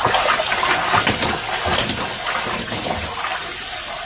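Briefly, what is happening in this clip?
Kitchen tap running into a stainless steel sink while hands swish and rinse leafy spring greens in a plastic colander.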